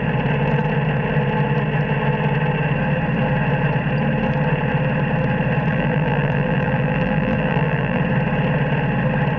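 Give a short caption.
New Holland TC30 compact tractor's three-cylinder diesel engine running steadily under load, driving the PTO of a manure spreader that is flinging chicken manure.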